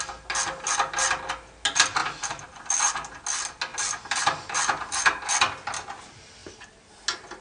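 Hand ratchet with a 14 mm socket clicking stroke after stroke in quick runs as it runs down the nuts on a connecting-rod big-end cap. The clicking stops for about two seconds near the end, then starts again.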